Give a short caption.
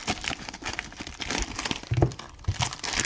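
Trading-card pack wrappers crinkling and tearing as packs are opened and the cards are handled.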